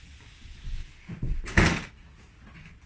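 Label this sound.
knock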